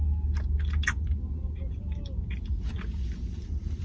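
A person chewing a bite of a protein bar with small, irregular mouth clicks, over a steady low hum.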